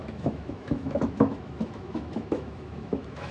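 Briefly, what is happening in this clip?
Irregular light knocks and scrapes of hard plastic as goldendoodle puppies clamber around and into a plastic paddling pool among plastic toys.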